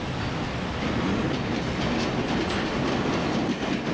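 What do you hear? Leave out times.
Freight trains passing close by: EF210 electric locomotives hauling unpowered DD200 diesel locomotives and container wagons, with the steady clatter of steel wheels on the rails.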